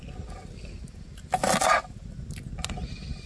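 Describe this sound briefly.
Kitchen knife chopping vegetables on a cutting board.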